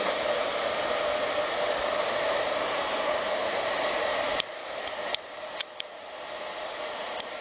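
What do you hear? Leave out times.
Hand-held hair dryer blowing steadily while drying a dog's wet coat.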